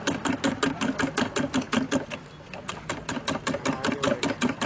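Eggs being beaten fast in a steel bowl, the spoon clinking against the metal about six or seven times a second, with a short pause about halfway.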